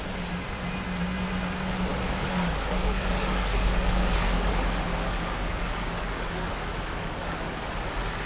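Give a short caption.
City street traffic noise with a city bus's engine drone passing close by.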